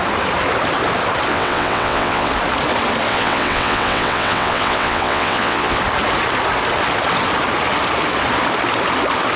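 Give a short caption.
Shallow river rapids rushing and splashing over rocks close by, a steady loud rush of water.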